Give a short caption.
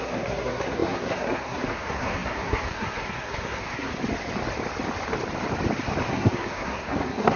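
Sea surf breaking and washing up the shore in a steady wash of noise, with wind buffeting the microphone.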